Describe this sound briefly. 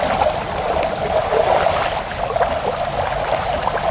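Shallow floodwater rushing steadily and splashing as it flows around a wading man's legs and through a net trap.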